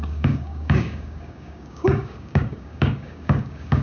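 Two basketballs dribbled hard on concrete: sharp bounces about two a second, with a pause of about a second after the third bounce.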